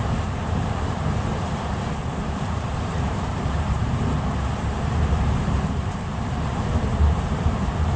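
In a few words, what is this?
rain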